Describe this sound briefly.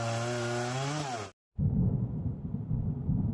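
Chainsaw cutting into a wooden stump.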